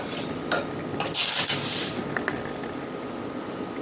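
Metal spoon scooping sand from a jar and tipping it into a small glass globe: short hissing scrapes of sand, the loudest about one and a half seconds in, and a single sharp clink of the spoon against glass about halfway through.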